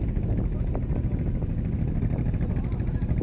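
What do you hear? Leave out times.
Steady low rumble of a vehicle under way off-road: engine and driving noise, unbroken and without clear changes in pitch.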